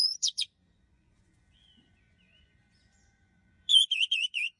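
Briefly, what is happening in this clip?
Orange-headed thrush singing.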